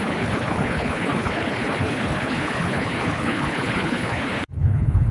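River rapids rushing steadily, the whitewater running high with snowmelt. A little before the end it cuts off abruptly to the low rumble of a moving car.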